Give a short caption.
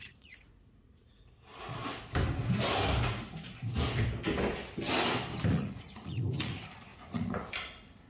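Savannah cats hissing and growling at each other in a run of bursts, the tense warning sounds of cats meeting cautiously.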